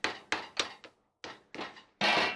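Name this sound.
hammer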